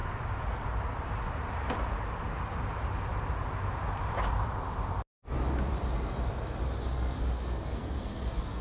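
Wind buffeting the microphone outdoors: a steady, loud rush with a heavy low rumble, with a couple of faint clicks. The sound drops out completely for a moment about halfway through.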